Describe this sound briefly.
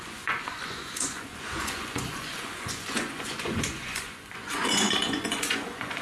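Light clicks and knocks of small plastic toy pieces being handled and set down on a wooden table.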